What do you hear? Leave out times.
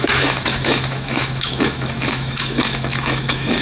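Close-up crunching and chewing of a tortilla chip dipped in salsa.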